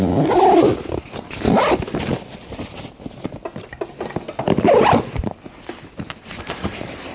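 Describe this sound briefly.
Nylon backpack zipper being pulled closed along a compartment in several separate strokes.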